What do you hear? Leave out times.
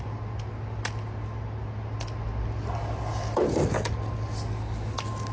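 Cordless drill with an 11/32 nut driver spinning off the condenser fan motor's mounting nuts, in about six short runs with pauses between. A steady low hum runs underneath.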